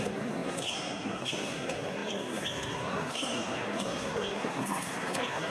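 Fencers' shoes squeaking sharply on the piste during footwork, in repeated short chirps, over a steady crowd murmur in a large hall.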